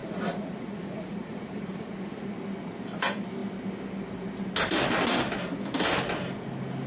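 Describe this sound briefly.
Metal utensil and cookware clinking as food is served from a pot onto a plate.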